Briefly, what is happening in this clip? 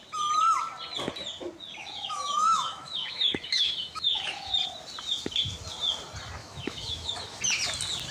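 Bird calls and chirping.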